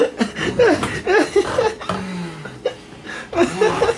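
Wordless human voices: short bursts of laughter, and a low falling groan about two seconds in.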